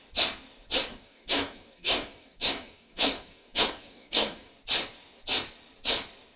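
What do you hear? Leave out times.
Kapalabhati breathing.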